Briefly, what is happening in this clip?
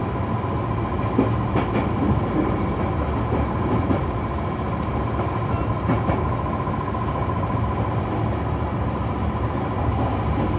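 Kintetsu 6020 series electric train running, with a steady rumble of wheels on rail.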